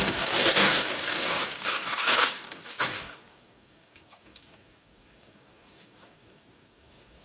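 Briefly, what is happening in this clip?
A cardboard shoebox handled and opened with light knocks and scrapes.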